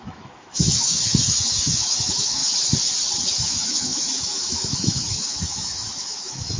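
A loud, high-pitched hiss cuts in suddenly about half a second in and holds steady, easing slightly toward the end, over scattered low knocks and bumps.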